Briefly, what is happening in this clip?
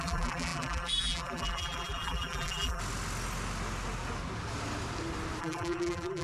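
Congested street traffic heard from a slow-moving motorcycle: motorbike and truck engines running with a steady low rumble.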